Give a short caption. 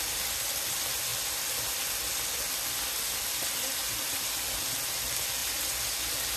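Diced chicken with green beans and carrots sizzling steadily in a frying pan over high heat, with a few light knocks now and then.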